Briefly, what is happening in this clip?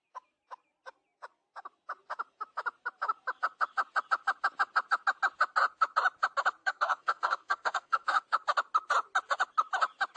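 Chukar partridge calling.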